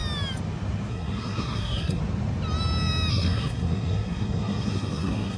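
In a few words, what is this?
cat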